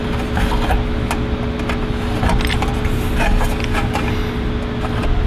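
Hand deburring tool twisted in drilled rivet holes in thin aluminium sheet, shaving off the lip the drill bit left: faint, scattered small scrapes and metal clicks over a low steady hum.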